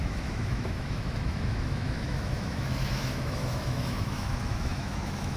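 Wind buffeting the microphone of a camera carried along on a moving ride: a steady low rumble and rush with no clear pitch.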